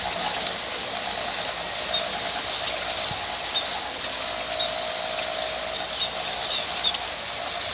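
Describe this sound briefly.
Kite sound banner (the hummer bow of a wau puyoh kite) droning high overhead.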